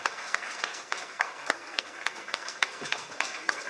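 Audience applauding: many hands clapping in a steady patter, with a few sharper single claps standing out.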